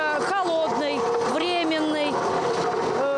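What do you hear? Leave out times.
A woman talking throughout, over a steady engine hum from road-repair machinery.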